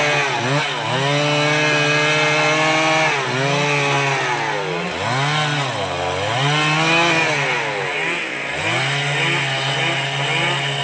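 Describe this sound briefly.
Stihl two-stroke chainsaw running at high throttle while cutting into wood.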